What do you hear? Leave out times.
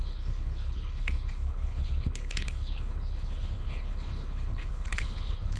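Cats crunching dry kibble off paving stones, with scattered short high chirps of small birds over a steady low rumble.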